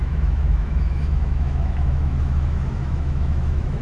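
Steady low rumble of a car's engine and tyres heard from inside the cabin as the car creeps forward at low speed.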